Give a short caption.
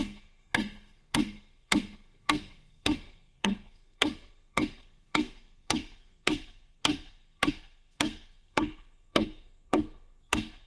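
A wooden mallet striking again and again, driving an offset wooden peg down through a drawbored sill joint to pull the tenon tight.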